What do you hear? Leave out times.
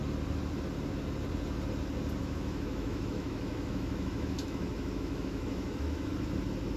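A small fishing boat's engine running steadily under way, a constant low drone, with the rush of water from the wake along the hull.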